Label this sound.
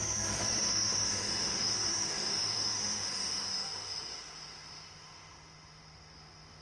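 train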